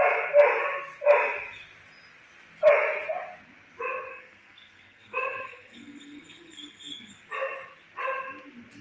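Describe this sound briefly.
A dog barking.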